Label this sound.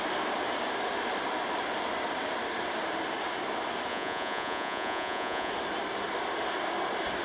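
passenger train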